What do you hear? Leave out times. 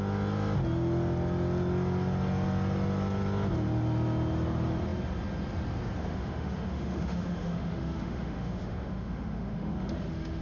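The V8 engine of a 2015 Dodge Charger SRT 392, a 6.4-litre HEMI, heard from inside the cabin while lapping a race track. Its pitch climbs under acceleration several times and falls back between pulls.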